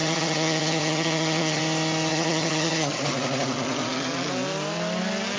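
Drag-racing VW Gol engines held at steady high revs on the start line. About two and a half seconds in they launch: the revs dip, then climb steadily as the cars accelerate away, with a drop near the end at a gear change.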